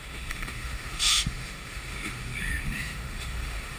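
Boat under way at sea: a steady low rumble of engine and wake water, with a short hiss about a second in.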